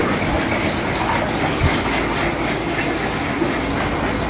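Steady splashing of a stream of water pouring into a small pool from a return jet in the pool wall.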